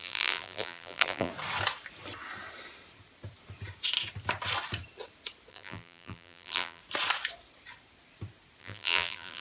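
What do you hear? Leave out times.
Pages of a spiral-bound photobook being turned and handled by hand.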